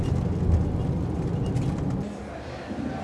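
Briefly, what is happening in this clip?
Cabin noise inside a moving bus.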